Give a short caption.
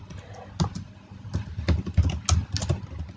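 Computer keyboard typing: irregular keystrokes with short pauses between them.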